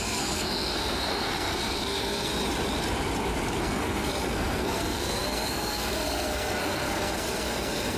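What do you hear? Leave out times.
Vintage circular sawmill running steadily, its large blade sawing through a log on the carriage. A faint wavering whine comes and goes over the loud, even machine noise.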